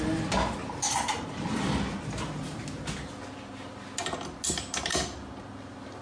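Metal clicks and knocks as a KitchenAid Artisan stand mixer and its steel bowl are handled and the wire whisk is fitted onto the mixer head. There are a few knocks about a second in and a quick cluster of clicks just after four seconds, with the motor not running.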